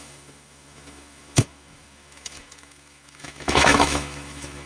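A single sharp click, then a brief crinkling rip of a foil trading-card pack wrapper being torn open about three and a half seconds in.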